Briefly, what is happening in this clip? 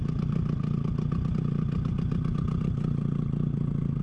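Small outboard motor running steadily at low trolling speed, a constant even hum heard from aboard the boat.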